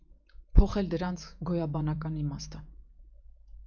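A woman speaking close to a studio microphone, opening with one sharp low knock about a second in, then a pause near the end.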